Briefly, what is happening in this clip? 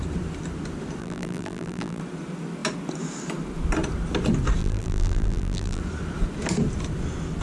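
Scattered light clicks and taps of a throttle linkage and cable being handled and fitted by hand.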